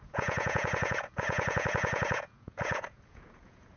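An airsoft electric rifle firing three full-auto bursts: two of about a second each, then a short one, each a fast rattle of about a dozen shots a second.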